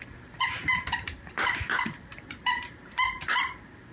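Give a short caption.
A dog's squeaky toy squeaking again and again in short runs as the dog bites down on it, with the dog's claws clicking on a hardwood floor.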